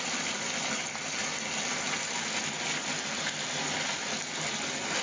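Kitchen hot tap running steadily, its stream splashing into a plastic washing-up bowl filling in the sink, while the combination boiler is still heating the water.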